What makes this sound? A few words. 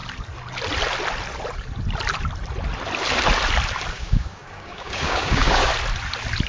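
waves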